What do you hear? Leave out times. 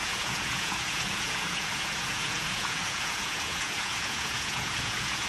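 Steady splash and trickle of running water in a koi pond.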